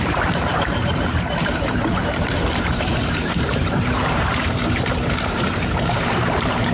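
Small waves lapping at a lake shore, with faint ticks and splashes throughout. A faint steady low hum joins about halfway through.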